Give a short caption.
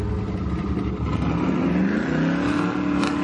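Turbocharged two-valve 4.6-litre V8 of a Mustang Bullitt revving in the burnout box.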